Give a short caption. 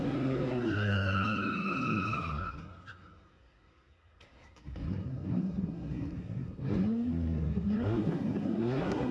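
Car engine revving up and down.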